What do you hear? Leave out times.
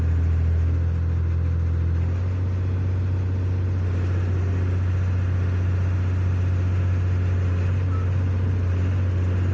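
125B excavator's diesel engine running steadily, heard loud and close from the operator's seat.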